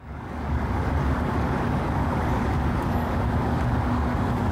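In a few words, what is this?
train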